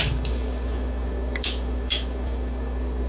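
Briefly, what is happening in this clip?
Scattered sharp clicks and light knocks from a hand crimping tool and a metal BNC crimp connector being worked onto RG58 coax cable.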